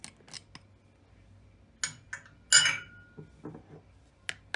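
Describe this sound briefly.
A plastic salad fork tapping and scraping against a glass bowl as sliced onion is pushed out into a salad. First a run of light taps.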